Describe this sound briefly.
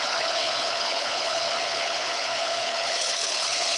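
Bridgeport milling machine cutting a full-depth, full-width slot in aluminum with a 0.625-inch end mill at about 700 RPM, the heaviest first pass. It makes a steady cutting noise with a held tone and a high whine.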